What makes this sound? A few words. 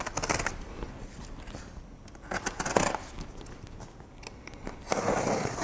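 box cutter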